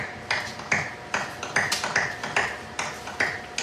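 A steady percussive beat: crisp, evenly spaced taps about two and a half times a second, each with a short ringing tail.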